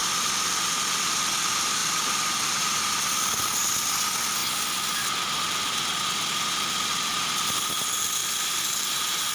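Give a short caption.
Vertical band sawmill running steadily while short acacia logs are fed through the blade: a loud, even machine noise with a constant high-pitched tone.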